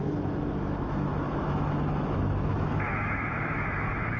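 Boeing 737 MAX 8's CFM LEAP-1B jet engines at takeoff thrust during the takeoff roll, a steady roar heard from far off. About two and a half seconds in, a steady high buzzing joins it.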